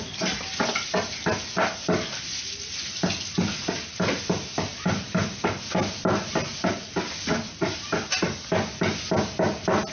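Roast duck being chopped with a heavy chopping knife: steady, rhythmic chops about three a second, with a short pause about two and a half seconds in.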